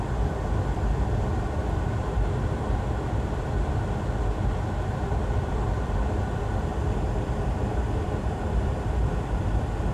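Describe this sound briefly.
Steady low rumble of a running fan.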